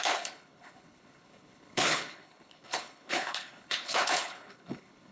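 Bolt of a spring-powered M62 airsoft sniper rifle being worked: a series of sharp plastic-and-metal clicks and clacks, with the loudest single snap about two seconds in. The bolt pull is stiff, a hard pull against the spring.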